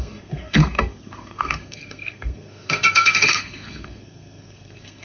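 A twist-off lid being unscrewed from a glass jar: a couple of sharp clicks about a second in, a few light knocks, then a short rattling clatter with a faint ring around three seconds in as the lid and glassware are set down.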